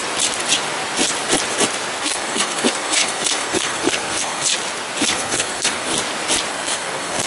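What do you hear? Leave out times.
A knife scraping the scales off a fish on a wooden stump.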